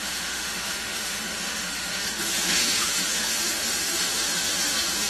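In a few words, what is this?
water tap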